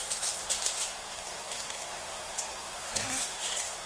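Parchment paper rustling and crinkling while a silicone spatula spreads and scrapes thick chocolate fudge mixture into a lined pan, as scattered light crackles over a steady hiss.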